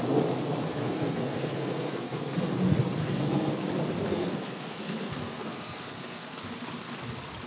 Thunderstorm in May, 2022
A nice storm in upstate New York (Danby). Some birds can be heard chipping in the background. Along with some unfortunate wind. No cars or human sounds can be heard.
storm, thunder, birds, rain, spring, birdsong, weather, thunderstorm, nature, raindrops, field-recording